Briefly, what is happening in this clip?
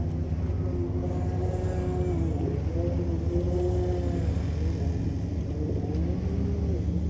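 Kawasaki X2 stand-up jet ski's two-stroke engine revving up and down over and over in the distance as it is thrown through freestyle tricks. Under it runs a steady low drone from a nearby idling engine.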